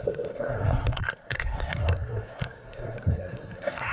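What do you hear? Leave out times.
Water sloshing and gurgling around a camera held at and just below the surface, muffled, with irregular splashes and sharp clicks and knocks throughout.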